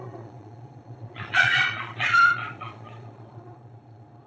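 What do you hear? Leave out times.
Husky whimpering and crying during whelping.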